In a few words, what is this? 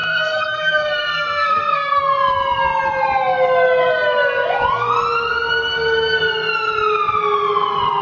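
siren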